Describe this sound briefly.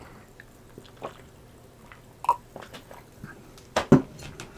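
Scattered light clicks and taps from small cast-resin model parts being handled on a cutting mat.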